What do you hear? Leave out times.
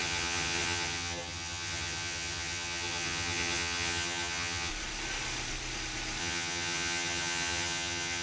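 Freshly rebuilt EJ255 2.5-litre turbocharged flat-four of a 2005 Subaru Legacy GT idling steadily.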